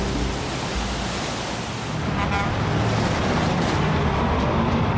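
Steady road traffic noise, a dense rumble of many vehicles, with a short higher-pitched note about two and a half seconds in.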